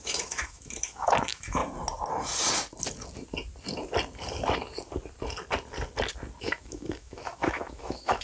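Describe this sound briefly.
Close-miked eating of jajangmyeon black bean noodles.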